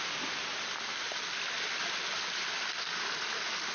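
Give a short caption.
Steady rush of a waterfall on a mountain stream, an even hiss of falling water.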